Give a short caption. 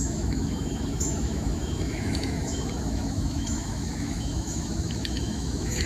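Insects chirping outdoors.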